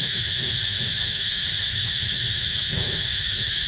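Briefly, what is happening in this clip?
Steady high-pitched drone of an insect chorus, unchanging throughout, with a few faint short calls that bend up and down in pitch.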